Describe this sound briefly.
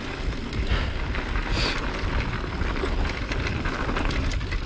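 Mountain bike being ridden on a dirt trail: steady tyre and trail noise with scattered sharp clicks and knocks from the bike over bumps.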